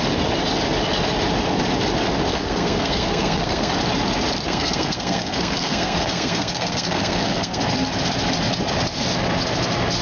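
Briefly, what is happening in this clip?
Passenger train coaches rolling steadily past over a grade crossing, their wheels clacking on the rail joints.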